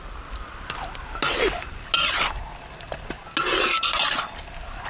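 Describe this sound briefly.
A slotted metal ladle scraping and clinking against a steel wok in a series of irregular strokes as chicken legs are turned and basted in a caramelised sauce.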